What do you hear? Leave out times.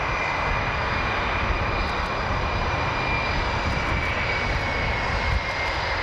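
Boeing F/A-18 Super Hornet's twin General Electric F414 turbofans at low taxi power: a steady jet whine and rush.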